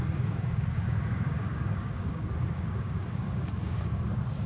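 Steady low rumble with a hiss above it: outdoor background noise with no clear event, and a few faint high ticks near the end.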